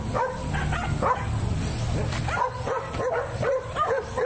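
Dogs yipping and barking in many short calls, coming thicker in the second half, over a low rumble.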